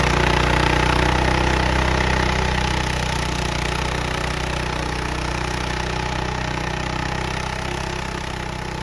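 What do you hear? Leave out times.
Arctic Cat ATV on snow tracks, its engine running as it drives off through deep snow, growing steadily fainter as it moves away.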